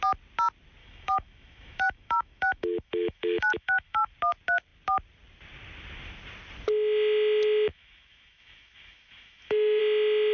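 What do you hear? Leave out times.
A phone being dialled.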